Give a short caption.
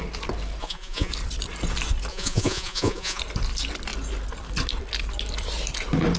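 Close-miked eating sounds: two people chewing and smacking their lips while their fingers mix rice and egg curry on steel plates, with many small wet clicks throughout.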